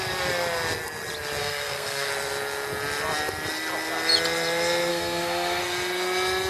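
Radio-control model airplane flying overhead, its motor and propeller giving a steady whine whose pitch slides down early on and then slowly climbs as the plane moves and the throttle changes.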